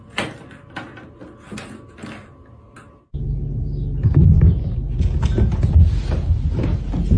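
A cat batting a small plastic object across a tiled floor, making a series of light clicks and taps. From about three and a half seconds in there are dull thumps over a steady low rumble as cats clamber about a carpeted cat tree.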